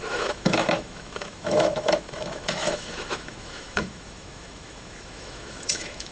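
Light clicks and taps, several in a few seconds with a sharper click near the end, from felt-tip liner pens and their plastic caps being handled and set down on the desk.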